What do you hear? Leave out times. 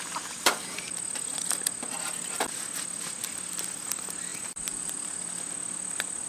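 Intermittent clicks, knocks and clatter of things being handled, over a steady high insect trill.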